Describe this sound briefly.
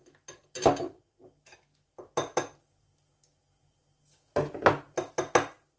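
Metal fork and spoon stirring a sauce in a small glass bowl, clinking against the glass in bursts of rapid taps with pauses between.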